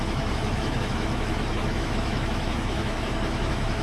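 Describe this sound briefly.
Bus engine running steadily with road noise, heard from inside the driver's cabin as the bus rolls slowly along.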